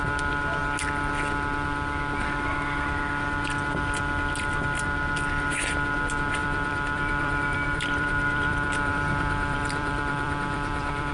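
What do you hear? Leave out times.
Close-miked eating sounds: quiet chewing and scattered small clicks as rice is picked up by hand from a wooden board, over a steady electrical hum.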